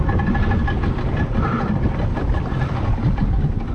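A small fishing boat's engine running steadily, a continuous low drone with no change in speed.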